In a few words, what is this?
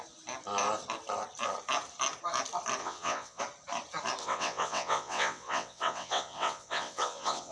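seal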